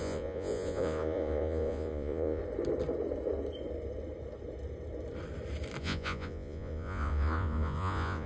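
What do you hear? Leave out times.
Kinetic sand scraping and crumbling as shape cutters are pressed through it and the loose edges are scraped away, in several short bursts.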